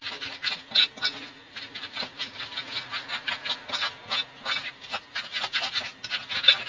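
A spoon stirring thick banana cake batter in a glass mixing bowl: quick, uneven wet scraping and squelching strokes, a few a second.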